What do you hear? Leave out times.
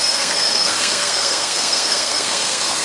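Vacuum cleaner sucking dust out of an opened amplifier chassis through a hose nozzle.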